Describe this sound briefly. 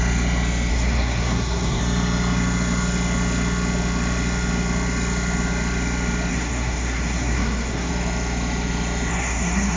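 Blueline Orion 100 rotary vane vacuum pump running steadily, a constant low motor hum under a mechanical drone, while it pumps down a flask of oil for a vapor pressure test.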